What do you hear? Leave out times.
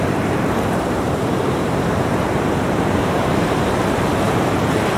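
Ocean surf washing over shallow water at the shoreline, a steady rush of water noise.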